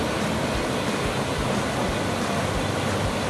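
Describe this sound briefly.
Waterfall cascading over rocks into a pool: a loud, steady rush of falling water.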